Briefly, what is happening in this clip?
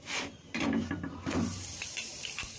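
Oil sizzling on a hot griddle (tawa) as it is poured over a stuffed flatbread and spread with a steel spoon.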